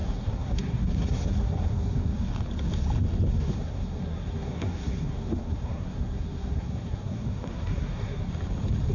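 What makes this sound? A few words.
wind and water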